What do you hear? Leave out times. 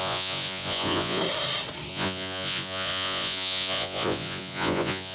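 A cardboard toy-blaster box being handled and laid down: cardboard rustling and scraping.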